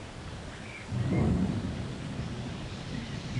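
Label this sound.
rain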